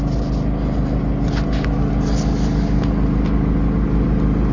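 Champion 4650 inverter generator running at a steady speed: a low, even engine hum, with a few faint clicks over it.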